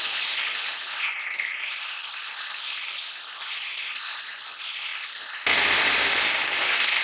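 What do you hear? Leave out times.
A hand file rasps in quick, faint strokes across a wooden knife handle clamped in a vise.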